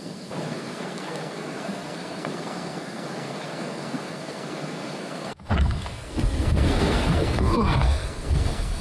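Water washing steadily around a kayak moving down the river. About five and a half seconds in it cuts to much louder, rough, rumbling noise as a plastic kayak is hauled up onto a sandbar, with squeaky scraping around the middle of it.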